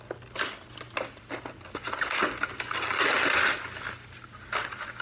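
Cardboard figure box being opened by hand and a clear plastic blister tray slid out of it, with scattered clicks and rustling. The loudest crinkling scrape comes about three to three and a half seconds in.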